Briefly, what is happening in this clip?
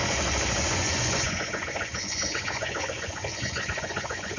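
Singer 319K zigzag sewing machine running at speed, stitching a decorative zigzag.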